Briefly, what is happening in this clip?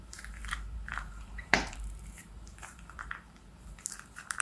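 Slime squeezed out of a plastic piping bag into a dish: irregular small wet crackles and pops.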